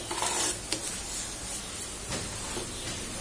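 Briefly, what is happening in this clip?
Sheet of newspaper being handled and smoothed on a wooden table, with faint paper rustling and a few light taps as a steel ruler is laid across it, over a steady low hum.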